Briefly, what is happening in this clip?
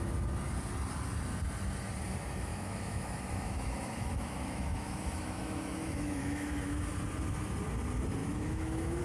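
The 1968 Chevrolet Camaro SS race car's 496 cubic-inch big-block V8 idling with an uneven, loping low beat, its pitch wandering a little.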